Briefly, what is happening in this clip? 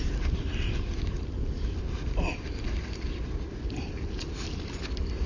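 Wind rumbling steadily on an action camera's microphone outdoors.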